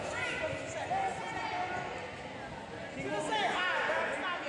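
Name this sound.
crowd voices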